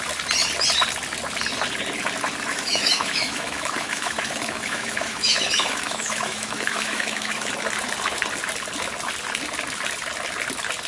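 Steady trickling water with short, high bird chirps heard three times.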